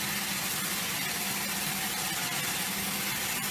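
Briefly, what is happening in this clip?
Sawmill band saw headrig running and cutting lengthwise through a large log.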